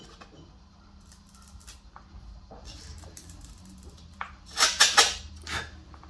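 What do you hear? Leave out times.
Light scratching and handling sounds on a dried gourd being worked with a handheld pen tool, over a faint steady hum.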